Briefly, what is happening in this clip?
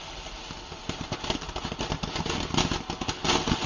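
Ground fountain firework spraying sparks.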